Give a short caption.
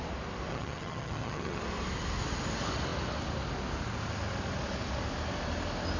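Steady city road-traffic noise, a hum of passing vehicles.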